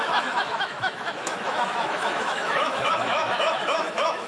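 Laughter: a man laughing heartily over a crowd laughing, many voices overlapping without a break.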